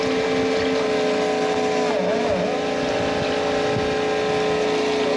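A motor running steadily, its pitch dipping briefly and recovering near the start and again about two seconds in.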